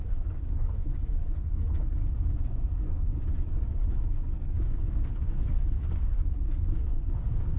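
Hymer MLT 580 4x4 camper van driving slowly on a dirt road, heard from inside the cab: a steady low rumble of engine and tyres, with occasional knocks and rattles from the bumps.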